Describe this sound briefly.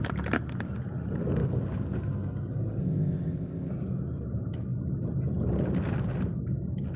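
Car driving, heard from inside the cabin: a steady low rumble of engine and tyres on a rough road, with a few short knocks and thumps.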